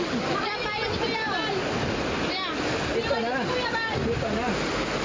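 Heavy rain pouring down, a steady rushing hiss, with people's voices talking over it.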